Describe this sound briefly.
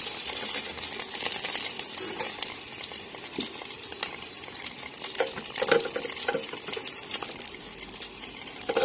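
Hot meatballs sizzling in a pulled-out air fryer basket, the sizzle dying down gradually, while tongs turn them over with scattered clicks and scrapes against the wire mesh basket.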